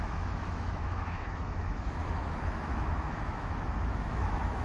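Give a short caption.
Highway traffic noise: a steady rush of cars and lorries passing below.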